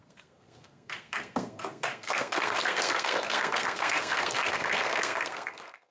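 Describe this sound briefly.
Small audience applauding. A few scattered claps come first.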